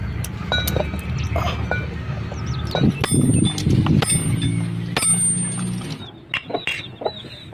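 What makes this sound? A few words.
metal parts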